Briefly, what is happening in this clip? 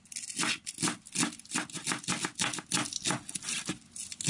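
Kitchen knife chopping quickly on a bamboo cutting board.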